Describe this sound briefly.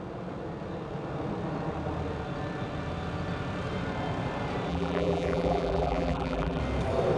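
Jet engine noise from a four-ship formation of F-16 fighters passing overhead: a steady rush that slowly grows louder as the jets approach.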